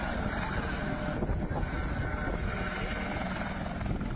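Light helicopter hovering low and close, turning on the spot: a steady, fast rotor beat over the engine's running noise.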